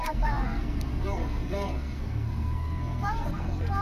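A young child's high voice in short calls and sung phrases inside a minivan's cabin, over the vehicle's steady low rumble.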